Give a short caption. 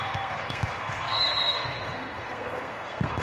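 Indoor volleyball rally: players and spectators shouting and calling over one another, with the ball's sharp hits and bounces on the court.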